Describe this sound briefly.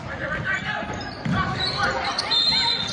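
Basketball dribbled on a hardwood gym floor, with repeated bounces under the indistinct voices of players and spectators in the gym.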